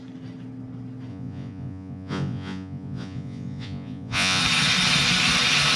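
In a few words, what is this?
cordless screwdriver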